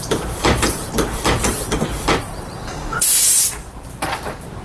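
Foot pump inflating a tricycle tyre: a run of irregular knocks and clicks as the pump is stepped on, then a short, loud hiss of air about three seconds in.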